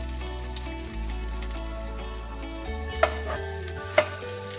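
Chopped garlic frying in a little oil in a cast-iron frying pan, stirred with a steel spatula that clicks sharply against the pan twice near the end.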